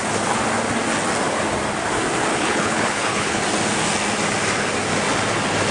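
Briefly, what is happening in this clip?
Sikorsky S-61 helicopter's twin turboshaft engines and rotor running close by: a loud, steady rush of rotor and turbine noise.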